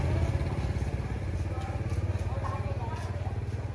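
A motorbike engine idling steadily with a low, fast pulsing, and faint voices in the background.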